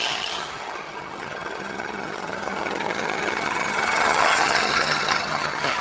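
Electric model train running past on its track, its motor whirring and its wheels clunking on the rails, growing louder as it comes close and fading as it goes by, with a few sharp clunks near the end. The owner puts the clunking down to the wheels spinning fast and sliding on old, oily, dirty track.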